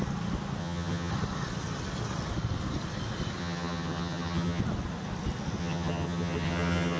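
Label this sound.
river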